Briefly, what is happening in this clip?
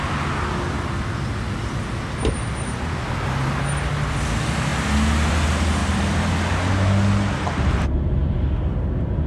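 Busy city street traffic, cars passing steadily on a multi-lane road.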